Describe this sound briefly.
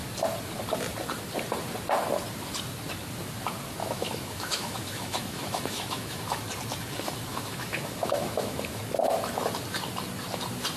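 A West Highland white terrier eating pear from a metal bowl.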